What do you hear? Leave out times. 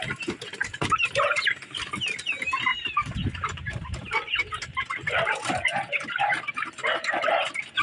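Domestic hens clucking and squawking, many short calls overlapping.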